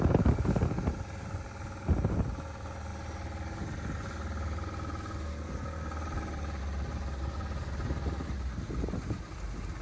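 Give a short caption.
A towing tug's diesel engines running steadily under way, with a constant low hum.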